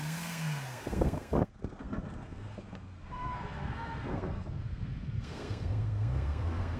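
Small old hatchback petrol engines revving and labouring as the cars crawl over rough dirt tracks, the pitch rising and falling with the throttle. The sound changes abruptly twice as one car gives way to another.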